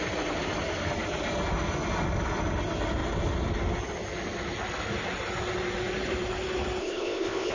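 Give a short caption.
Off-road dump truck's diesel engine running as the truck drives. It is a steady engine drone with a thin high whine over it, and the engine note shifts in pitch a few times.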